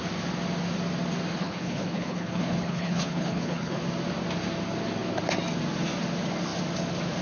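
Ship's engine running with a steady low hum, with a few faint clicks, the clearest about five seconds in.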